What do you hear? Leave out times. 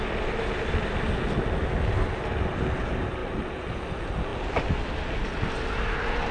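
Wind rushing over the microphone and road rumble from a moving e-bike, steady throughout.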